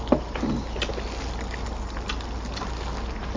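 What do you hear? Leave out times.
Close-miked eating: wet chewing, lip-smacking and tearing of sauce-coated duck meat off the bone, with scattered short clicks and smacks over a faint low hum.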